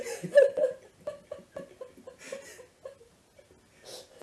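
A woman laughing: a loud burst at first, trailing off into short breathy chuckles, then another breathy laugh near the end.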